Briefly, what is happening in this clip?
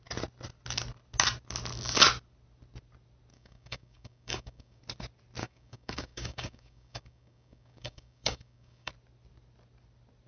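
Toy packaging and a paper collector's guide being handled and opened out.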